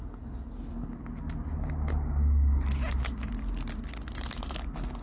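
Card pack wrappers being handled and torn open: irregular crinkling and tearing, with a dull low bump about two and a half seconds in.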